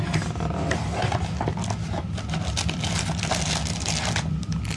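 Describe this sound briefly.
Cardboard mailer box being opened by hand.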